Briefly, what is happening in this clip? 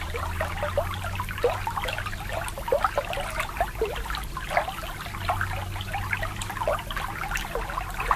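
Water gently lapping and trickling at a shoreline: a steady, irregular patter of small splashes and drips.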